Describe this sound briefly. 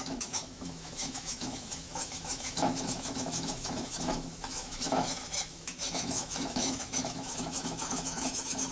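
A spatula repeatedly scraping and knocking against a pan while chicken, beans, carrots and eggs sizzle in hot oil as they are stir-fried together.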